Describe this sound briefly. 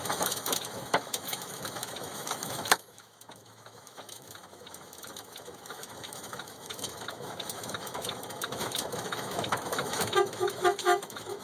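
Storm rain pelting a truck's windshield and cab during a tornado, heard from inside the cab as a dense rush with many sharp ticks against the glass.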